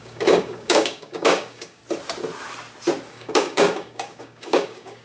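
Plastic front bezel of a Samsung LED TV being pressed around the panel edges and snapping into its clips: a series of about half a dozen sharp plastic clicks and knocks.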